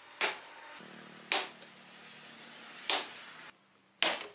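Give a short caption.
Hand hammer striking hot leaf-spring steel on a steel stake anvil.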